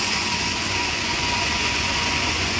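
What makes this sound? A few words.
bandsaw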